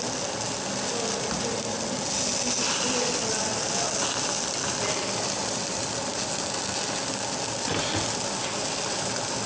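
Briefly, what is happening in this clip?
Pork sizzling on a hot slotted grill plate, a steady hiss of fat frying, with a few brief clicks.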